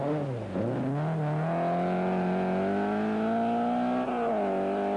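Rally car's engine revving hard: the revs rise and fall twice, then are held high and climb steadily as the car accelerates away, with a brief dip about four seconds in.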